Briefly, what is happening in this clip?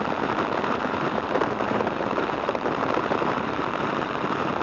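de Havilland Tiger Moth biplane in flight: its Gipsy Major four-cylinder engine runs steadily under a heavy, even rush of slipstream over the open cockpit, heard from the pilot's helmet.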